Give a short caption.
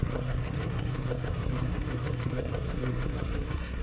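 Jeep Grand Cherokee WJ's 2.7 CRD five-cylinder common-rail turbo-diesel idling steadily, heard at the tailpipe. This engine blows white and black smoke, which the owner blames on worn piston rings.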